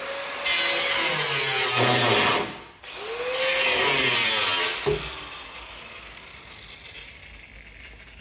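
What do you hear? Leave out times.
Angle grinder with a cutting disc slicing through the steel chassis leg of an Alfa Romeo GTV. Its pitch sags and recovers as the disc bites, with a few short breaks.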